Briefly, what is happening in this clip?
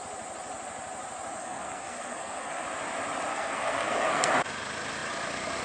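Motor vehicle engines running on a road.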